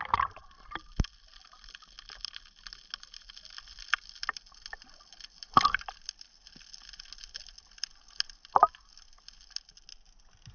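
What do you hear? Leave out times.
Water gurgling and sloshing close to the microphone, broken by irregular loud splashes.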